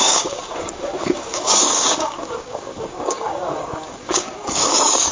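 Person slurping fried noodles in sauce into the mouth: three long, hissing slurps, one right at the start, one about one and a half seconds in and one near the end, with wet chewing in between.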